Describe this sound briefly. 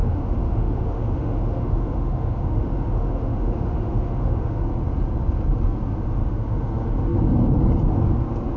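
Steady road and tyre noise with engine hum inside a car's cabin, cruising at about 60 mph on a highway.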